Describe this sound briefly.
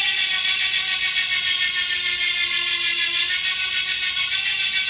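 DT Swiss star ratchet freehub with a 54-tooth ratchet, in a road bike's rear wheel.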